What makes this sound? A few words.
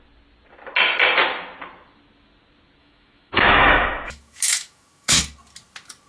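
airsoft revolver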